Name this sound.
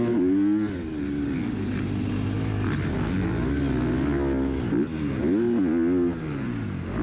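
dirt bike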